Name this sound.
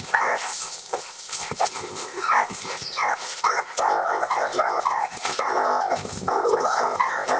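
dog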